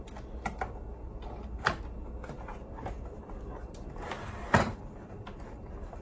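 Scattered light clicks and knocks of circuit boards and plastic parts being handled inside an opened boombox, the sharpest about one and a half seconds in and again about four and a half seconds in.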